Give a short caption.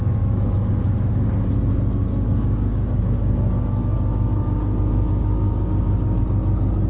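Boat's outboard motor running steadily and loudly.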